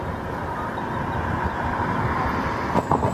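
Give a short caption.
Airbus A320 airliner's jet engines running as it rolls along the runway after arriving, heard across the airfield as a steady low rumble with a faint whine.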